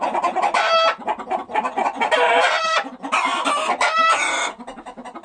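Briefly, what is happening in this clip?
Chickens clucking and a rooster crowing, several calls overlapping.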